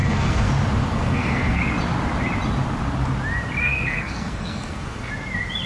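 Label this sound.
bird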